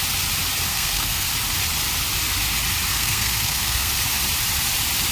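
Ornamental water fountain: many jets splashing and spraying in a steady, even hiss, with a low rumble underneath.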